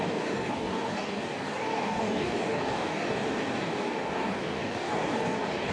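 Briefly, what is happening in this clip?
Steel wheels of freight-train tank cars rolling over the rails close by, a steady dense rumble with faint ringing tones.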